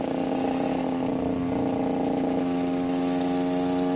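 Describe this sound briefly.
TM SMR 125 two-stroke single-cylinder engine through an aftermarket HGS exhaust, heard from on the bike while riding.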